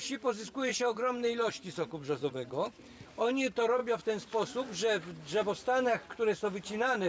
Poczopek, Silvarium, Polska - Opowieść o soku brzozowym, cz.2
opowieść o tym jak się pozyskuje sok z drzewa brzozowego
Polska, European Union, 20 April, ~09:00